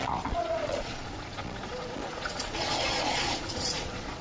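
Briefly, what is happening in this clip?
Steel ladle stirring ground paste into a kadai of simmering mashed greens.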